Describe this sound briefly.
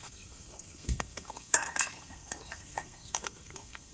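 A round hand-held grinding stone rubbed back and forth over a flat stone slab (a Nepali silauto and lohoro), crushing chillies and spices in quick, repeated scraping strokes. There are two spells of grinding.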